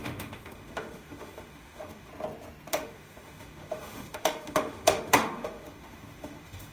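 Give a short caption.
Irregular clicks and knocks of plastic against sheet metal as a replacement Whirlpool dryer door switch is handled and pressed into its mounting hole in the cabinet's front panel, some coming in quick clusters. A low steady hum runs underneath.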